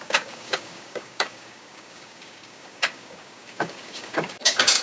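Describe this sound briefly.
Hand ratchet wrench clicking, with clinks and knocks of tools and metal parts, in irregular runs with short pauses, as the radiator's mounting bolts are worked.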